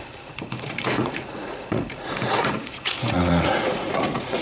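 Plastic action figures being handled and set down on a tabletop: a few light clacks and knocks, about one a second, over soft rustling.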